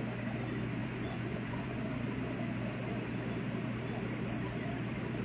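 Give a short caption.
Cicadas in the surrounding forest making a steady, high-pitched shrill that does not change, with a faint low steady hum underneath.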